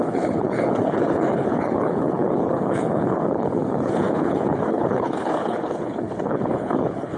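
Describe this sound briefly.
Skateboard wheels rolling fast over asphalt, a steady rolling noise with a few sharp clacks from bumps and cracks in the pavement. The board is coasting with no braking, left to slow down on its own.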